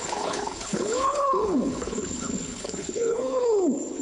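Orangutan screams: two pitched calls, each rising and then falling over about a second, one after about a second and one near the end. This is a female orangutan protesting and fighting off a smaller male's advances.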